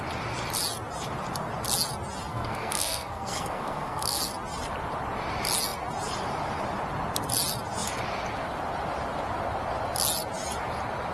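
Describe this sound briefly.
Steady rush of the river's current.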